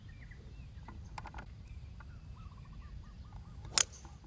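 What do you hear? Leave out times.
A golf club strikes the ball on a tee shot.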